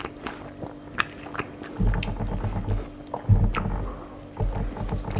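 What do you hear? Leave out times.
Close-up chewing and biting into a large chicken shawarma wrap: wet mouth clicks and crunches come in irregular bursts over a faint steady hum.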